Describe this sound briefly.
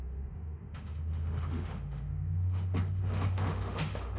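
Someone rummaging through belongings.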